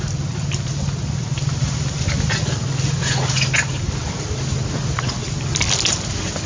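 A troop of long-tailed macaques foraging on dry leaves and dirt: scattered short, high-pitched sounds and crackles, a flurry of them near the end, over a steady low hum.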